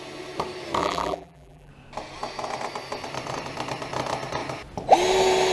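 Cordless drill pre-drilling a pilot hole into a wooden frame corner: faint handling noise at first, then the drill motor starts about five seconds in with a steady whine.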